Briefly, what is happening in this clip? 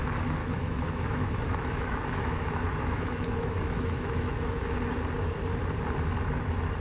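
Steady, unbroken ride noise from a Rawbike electric bike on the move, mostly a low rumble.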